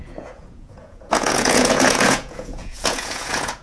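A deck of tarot cards riffle-shuffled on a table: two quick rattling riffles, the first starting about a second in and lasting about a second, the second shorter near the end.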